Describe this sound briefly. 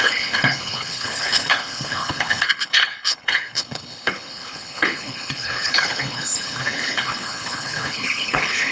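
Lever-type can-opener blade of a Ratnik 6E6 multi-tool being pried stroke by stroke around the lid of a tin can.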